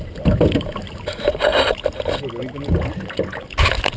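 Water splashing and sloshing against an aluminum boat as a landing net is dipped and lifted out, with a few sharp splashes and knocks, the loudest about four seconds in.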